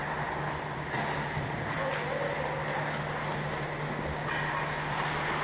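Indoor ice rink ambience during a hockey game: a steady hiss and low hum of the arena, with a few faint sharp clacks from play on the ice about a half, one and a half and four seconds in.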